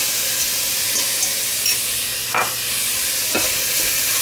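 Cubes of beef and pork sizzling as they sear in clarified butter in a stainless steel pot, with a steady high hiss. The meat is being stirred: a utensil knocks against the pot several times, the loudest knock about two and a half seconds in.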